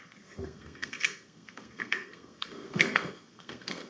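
Light, irregular clicks and taps of a small Torx driver turning screws out of a motorcycle handlebar switch housing, with a louder click about three seconds in.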